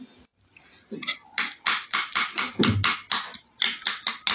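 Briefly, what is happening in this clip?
A metal spoon mashing soft fruit flesh in a ceramic bowl.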